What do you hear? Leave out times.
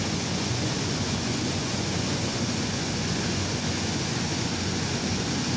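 Waterfall rushing: a steady, even roar of falling water.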